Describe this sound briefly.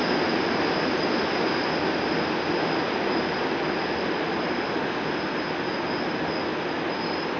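Interior noise of a Montreal MR-73 rubber-tyred metro car in motion: a steady rumble with a thin high whine held throughout, easing slightly as the train slows into a station.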